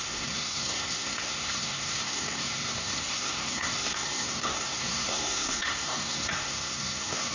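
Masala of fried onion, spices and potatoes sizzling steadily in a nonstick pot as yogurt is added. A spatula stirring it gives half a dozen sharp clicks and taps, starting about halfway through.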